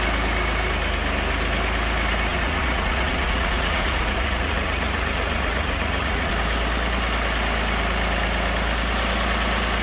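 Gafner mini skidder's engine idling steadily.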